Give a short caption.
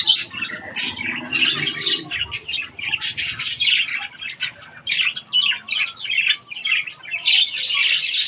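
A flock of zebra finches calling in a dense, continuous chatter of short, high calls.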